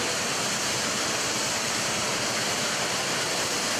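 Cotton gin machinery running: a steady, loud rushing hiss of fans, air conveying and lint cleaners, with no changes or knocks.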